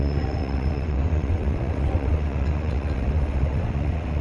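Steady street and light rail traffic noise: a continuous low rumble of buses, cars and light rail trains, with no distinct single event.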